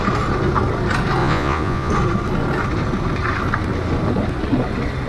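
Motorcycle running steadily over a rocky forest road, with engine and road rumble and wind noise on the rider's microphone.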